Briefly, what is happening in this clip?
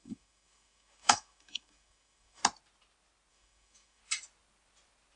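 Scattered clicks of a computer keyboard and mouse, about ten in all.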